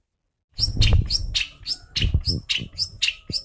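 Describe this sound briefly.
Long-tailed shrike (cendet) singing.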